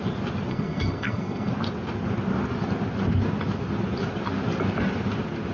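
A person eating by hand: faint chewing with small scattered clicks, a sharper knock about a second in and a low thump about three and a half seconds in.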